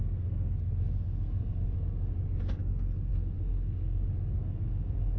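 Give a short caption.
Concrete mixer truck's diesel engine idling steadily, a low, even hum heard from inside the cab.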